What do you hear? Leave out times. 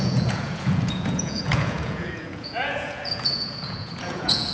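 Basketball game in a gymnasium: the ball bouncing on the wooden court in repeated sharp thuds, with players' indistinct voices calling out, echoing in the large hall.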